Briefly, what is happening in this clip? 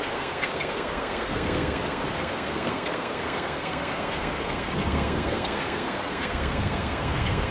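Heavy rain falling steadily on stone paving and forest foliage, a dense even hiss of drops.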